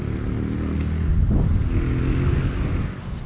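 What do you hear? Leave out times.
A motor vehicle passing.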